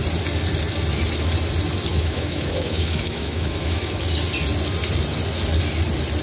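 Marinated chicken pieces deep-frying in hot oil in a kadai, a steady sizzle. The pieces are being fried only to about three-quarters done.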